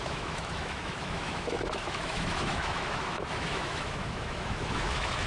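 Wind buffeting the microphone over small waves washing against a rocky shore, with one sharp click about three and a half seconds in.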